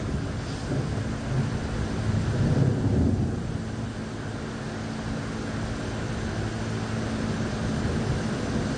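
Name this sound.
rain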